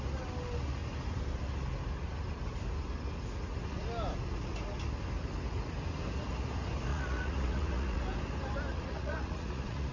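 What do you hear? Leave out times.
Heavy diesel road traffic: a Mercedes-Benz OH 1626 coach and trucks running and manoeuvring, with a steady low engine rumble throughout and a few short hisses.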